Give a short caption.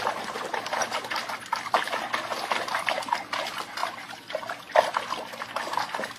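Water splashing and trickling in an irregular patter.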